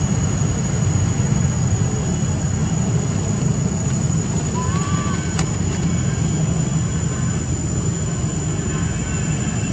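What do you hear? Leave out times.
Steady outdoor background hum with a constant high-pitched insect whine, and a few faint, short rise-and-fall coos from an infant macaque.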